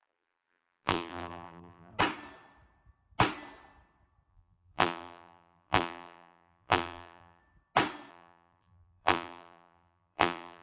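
Nine pistol shots from a Glock 42 (.380 ACP), fired at a slow, even pace of about one a second, each ringing off in a short echo. The string runs through without a pause or hitch, the magazine feeding every round.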